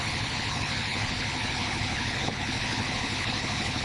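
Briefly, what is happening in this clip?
Band sawmill running steadily, a continuous machine noise from its motor and blade.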